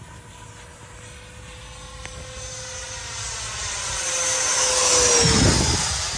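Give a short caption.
Freewing F-18 90 mm electric ducted-fan jet making a pass.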